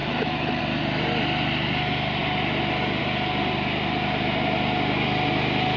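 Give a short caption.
Ventrac compact tractor's engine and front-mounted leaf blower running steadily while blowing leaves.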